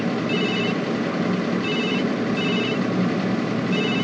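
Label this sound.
telephone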